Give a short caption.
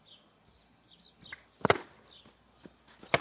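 Foam training sabres smacking together or onto a fencer in sparring.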